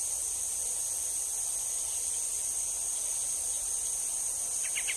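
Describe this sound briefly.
A steady, high-pitched chorus of insects.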